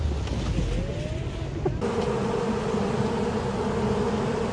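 A rally car crashing into a dirt bank, with a low rumble as it tumbles and dirt scatters. After a sudden cut about two seconds in, a steady buzzing hum comes from a swarm of bees inside a vehicle's cabin.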